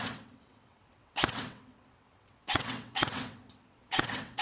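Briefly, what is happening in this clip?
G&G M4 CQB-S airsoft electric rifle with pneumatic blowback firing single semi-automatic shots, each a sharp crack with a short mechanical tail.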